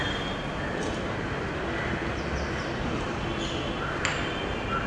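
Steady background noise of the venue with no speech, broken near the end by a few sharp clinks.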